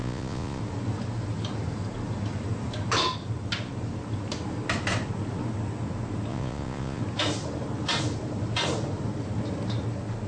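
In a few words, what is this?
can opener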